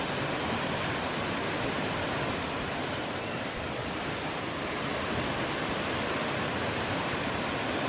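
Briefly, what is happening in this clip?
Steady rush of a river running over rocks, with a steady high-pitched hum above it.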